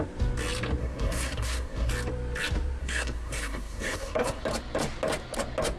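Hand ratchet with a 13 mm socket clicking in short runs as it backs off the nuts on a BMW E46's rear shock top mount. The clicks come faster and louder from a little past the middle.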